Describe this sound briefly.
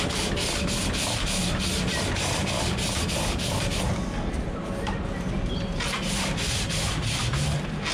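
Silver birch spindle being worked on a foot-powered pole lathe.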